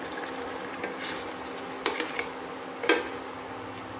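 Steel ladle stirring thin tamarind curry in a stainless steel pot, clinking sharply against the pot a few times, about two, three and four seconds in, over a steady hiss and faint hum.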